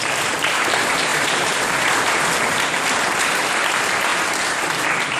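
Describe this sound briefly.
Large audience applauding.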